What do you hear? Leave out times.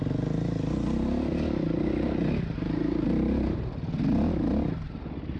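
Dirt bike engine running under varying throttle on a trail ride, its pitch rising and falling.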